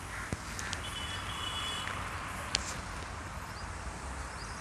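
Steady outdoor background noise with a low hum, broken by a couple of sharp clicks and a brief high, steady tone about a second in.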